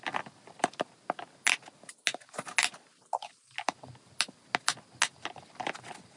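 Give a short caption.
Silicone bubbles of a cube-shaped pop-it fidget ball being pressed by fingers, giving an irregular run of sharp pops and clicks, a few louder than the rest.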